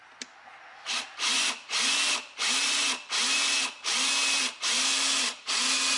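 Handheld power drill boring a hole through the car's inner body panel. After about a second of quiet it runs in a string of short trigger bursts, each about half a second long and quickly reaching speed, then runs steadily near the end.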